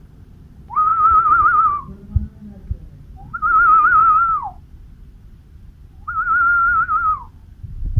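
A person whistling three warbling notes, each about a second long with a quickly quivering pitch that drops off at the end, with quiet gaps between them.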